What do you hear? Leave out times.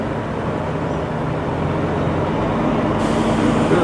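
MCI J4500 diesel motor coach drawing up and stopping, its engine getting louder as it nears.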